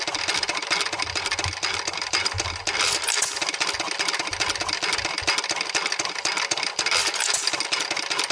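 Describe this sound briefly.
1 1/2 HP Worthington hit-and-miss engine running unloaded.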